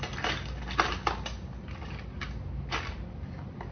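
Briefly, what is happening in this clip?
Fishing lures and hooks clicking and rattling against the plastic compartments of a cantilever tackle box as they are handled and rearranged: a run of irregular light clicks and taps with a few sharper knocks, over a steady low hum.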